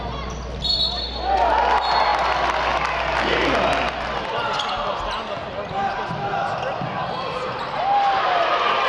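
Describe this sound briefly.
Live basketball game sound on a hardwood court: the ball bouncing as players dribble, sneakers squeaking on the floor, and voices from players and the crowd.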